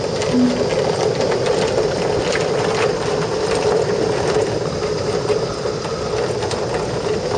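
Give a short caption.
Heavy rain pouring steadily, with many sharp ticks of drops striking hard surfaces close by.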